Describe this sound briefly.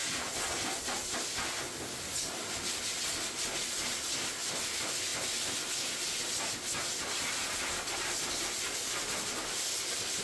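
Pet grooming force dryer blowing a loud, steady rush of air through its hose onto a wet cat's coat to drive the water out after a bath.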